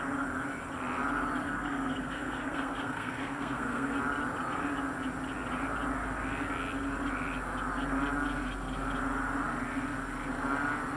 San Francisco, Biñan, Laguna, Filippinerna - Biñan Palakang Bukid #2
After som heavy rain in the evening before, there is full activity of the frogs in the field nearby still in the morning after! I belive several hundreds of them in chorus, accompanied by morning commuting on the nearby Halang Rd with tricycles, cars and motorcycles. Palakang bukid is the filipino name of this frog.